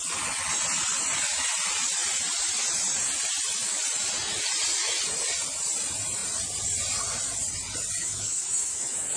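Small 4000-watt steam car wash machine's nozzle spraying a jet of steam onto a car: a loud, steady hiss.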